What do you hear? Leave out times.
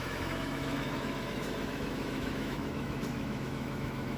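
A heavy vehicle's engine running steadily.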